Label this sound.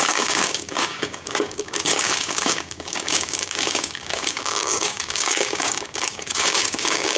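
plastic wrap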